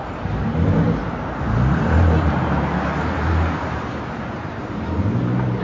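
A motor vehicle's engine running close by, a low hum that rises in pitch as it accelerates about half a second in and again near the end, over steady street traffic noise.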